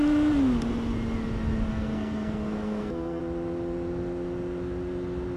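Yamaha R6 inline-four sport bike engine heard while riding. Its note climbs slightly, then drops about half a second in as the throttle is eased off. It runs at a steady lower pitch and shifts to a different note about three seconds in, with steady wind and road rush underneath.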